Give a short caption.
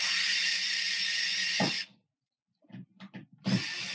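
Makita cordless drill-driver running, backing out two Phillips screws from a dryer's top panel.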